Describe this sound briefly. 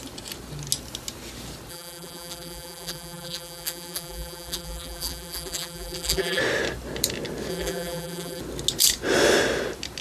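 Small metallic clicks and taps of a steel punch against the parts and frame of a Ruger Mark IV pistol while lining up a pin.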